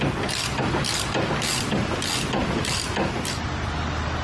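Hand ratchet wrench clicking in an even rhythm, a little under two strokes a second, as it runs down a brake caliper mounting bolt; the strokes stop about three and a half seconds in.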